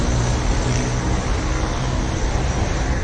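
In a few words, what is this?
freight train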